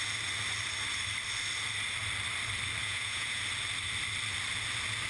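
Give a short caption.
Freefall wind rushing over a GoPro camera: a steady, unbroken roar.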